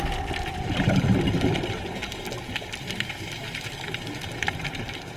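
Underwater scuba exhaust bubbles gurgling from a diver's regulator, in two bursts: one right at the start and one about one and a half seconds in. Between and after them, a quieter steady underwater hiss with scattered faint clicks.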